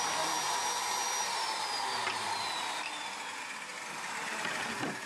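Hand circular saw mounted under a homemade table saw, running with a loud high whine; about a second and a half in the whine starts to drop in pitch as the motor slows.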